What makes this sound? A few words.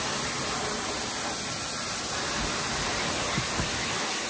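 hiss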